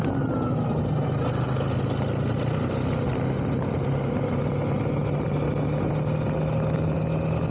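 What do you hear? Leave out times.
Motorcycle engine running under way on a road, its note climbing slowly and dropping back several times as the throttle and gears change, over a steady rush of wind and road noise.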